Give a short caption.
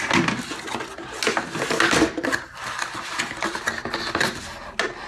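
A Nerf Retaliator toy blaster's plastic parts and its cardboard packaging tray being handled and pulled apart, with scissors cutting at the cardboard: irregular rustling, plastic clicks and knocks throughout.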